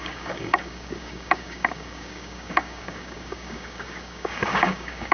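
Sharp, irregular clicks and knocks, about seven over six seconds, from handling of the chimney inspection camera's push rods, over a steady low hum.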